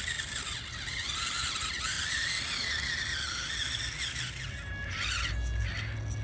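Tiny brushed motor and gears of a 1/25-scale micro RC rock crawler whining, the pitch wavering up and down with the throttle as it crawls. About five seconds in there is a quick rising-and-falling rev.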